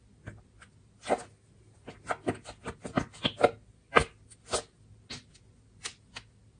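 Green mesh stress balls squeezed in the hands: an irregular run of short squishing and rubbing sounds as the rubber bulges through the net, busiest between about one and five seconds in and ending near the end.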